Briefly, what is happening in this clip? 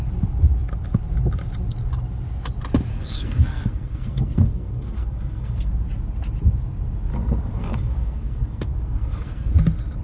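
Inside a parked car with the engine idling: a steady low hum.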